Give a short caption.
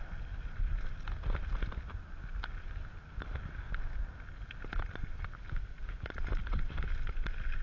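Mountain bike rolling fast down a gravel and dirt trail: wind buffeting the microphone, tyres crunching over loose stones, and frequent sharp rattles and knocks as the bike bumps over the rough ground.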